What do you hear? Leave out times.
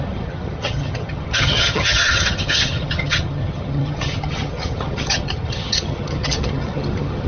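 Light clicks and taps of a small quick-release camera clamp and plate being handled and fitted together.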